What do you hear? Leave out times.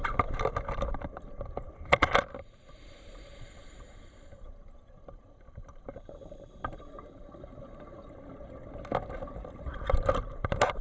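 Scuba diver breathing through a regulator underwater.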